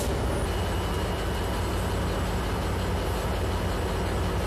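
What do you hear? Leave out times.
Metrolink train led by diesel locomotive RBRX 18520, an EMD F59PH, rolling slowly through the station and stopping, its engine running with a steady low rumble.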